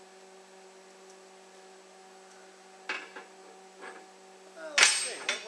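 Pieces of half-inch (#4) rebar being handled and knocking against each other. There is a sharp click about three seconds in and a loud, ringing metallic clank about five seconds in, over a steady low hum.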